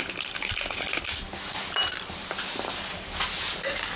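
Paper ingredient sachet crinkling and rustling as it is handled and emptied. Irregular small clicks and knocks of ceramic bowls run through it, with one brief ringing clink about two seconds in.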